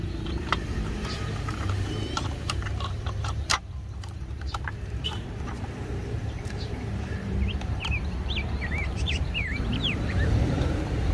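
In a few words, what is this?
plastic toy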